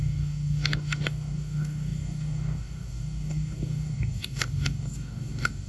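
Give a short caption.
A steady low hum.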